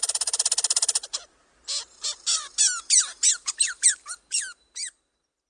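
Red squirrel territorial chatter: a fast, buzzy rattle that stops about half a second in, then a quick run of about a dozen short squeaky notes, each falling in pitch, ending about four and a half seconds in.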